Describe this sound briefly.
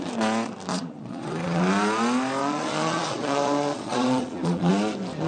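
BMW 525i (E34) rally car's 2.5-litre straight-six engine revving hard and falling back again and again as it is driven through a dirt slalom.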